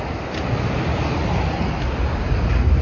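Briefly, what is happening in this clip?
Road traffic with a steady low rumble of passing cars.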